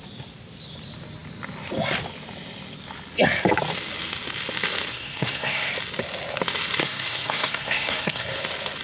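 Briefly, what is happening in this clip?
Sizzling and crackling from a pot of hot liquid cooking on a wood fire.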